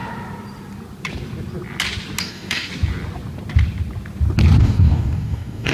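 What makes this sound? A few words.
kendo sparring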